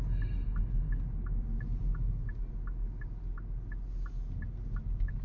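Steady low road and engine rumble inside a moving car's cabin. Over it, the turn-signal indicator ticks about three times a second, alternating between two slightly different clicks.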